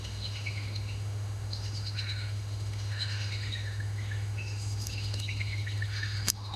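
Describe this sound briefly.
Bald eagles calling.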